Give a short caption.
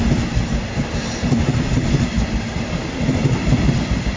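Red DB Regio double-deck regional train passing close on the track, with wheels clattering on the rails.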